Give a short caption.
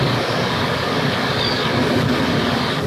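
Airbus A380's Rolls-Royce Trent 900 engines running at taxi power: a steady rumble and hiss.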